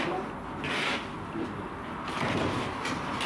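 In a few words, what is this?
tandoor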